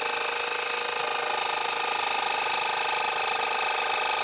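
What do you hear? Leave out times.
Parkside 20 V cordless jigsaw with a fine metal-cutting blade, pendulum action off, sawing through a sheet of hard metal, tougher than aluminium.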